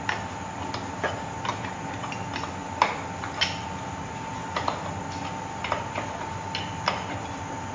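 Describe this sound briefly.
Steel spanners clinking on the flange bolts and nuts of a pipe's rubber expansion joint as they are tightened.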